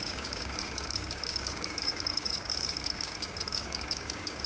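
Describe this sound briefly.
Workshop machinery running steadily, with spinning wheels and a wire-winding spool.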